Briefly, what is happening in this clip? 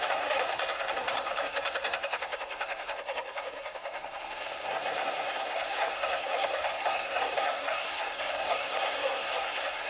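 A drill press drives a hole cutter into thick-walled steel tubing, lubricated with cutting oil, making a steady grinding cut.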